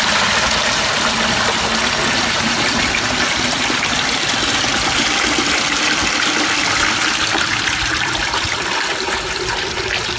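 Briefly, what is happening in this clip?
Water pouring fast from two wide suction hoses into plastic 5-gallon buckets, fed from a full IBC tote during a flow-rate test of the supply line. It starts suddenly with a brief low gush as the valve opens.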